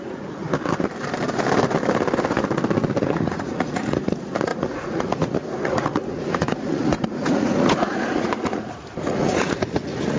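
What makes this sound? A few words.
skateboard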